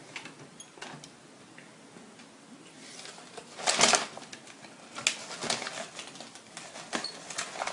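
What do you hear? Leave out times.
Small clicks, taps and scrapes of a laptop LCD panel and its thin metal side bracket being handled and tilted forward out of the plastic lid.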